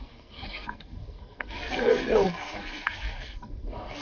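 A man's short wordless vocal exclamation, falling in pitch, about two seconds in, as an angler hooks a fish. It comes over a hissing rush of noise that starts about one and a half seconds in and stops shortly before the end.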